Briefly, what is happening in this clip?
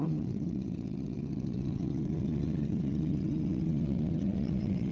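Sport motorcycle engines.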